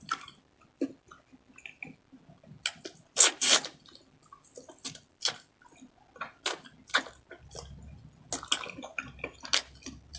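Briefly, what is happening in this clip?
Close-miked mouth sounds of a person chewing and biting frog meat eaten by hand: irregular wet clicks and smacks.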